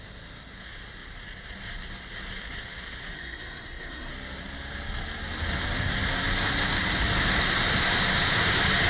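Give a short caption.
Motorcycle engine rising in pitch as the bike accelerates out of a bend.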